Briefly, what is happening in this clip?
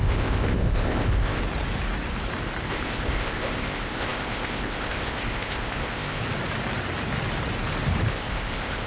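Thunderstorm: steady heavy rain with rolling thunder.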